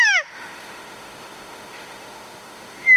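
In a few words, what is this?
elk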